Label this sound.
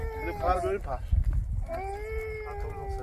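dog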